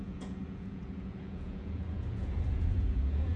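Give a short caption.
Berlin U-Bahn train running, heard from inside the passenger car.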